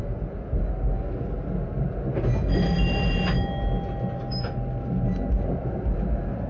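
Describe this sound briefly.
Electric tram running on street track, heard from inside the car: the rumble of wheels on rails.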